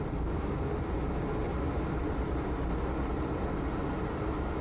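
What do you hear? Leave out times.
A car driving at low speed.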